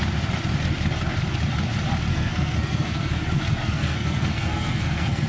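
A party fishing boat's engine idling steadily at the dock: a low rumble with a fast, even pulse.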